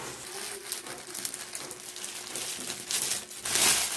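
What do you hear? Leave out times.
Clear plastic wrap crinkling and cardboard box flaps rustling as hands pull the packing off.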